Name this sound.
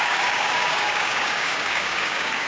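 crowd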